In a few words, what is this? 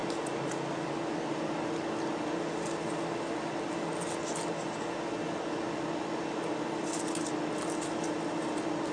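jewellery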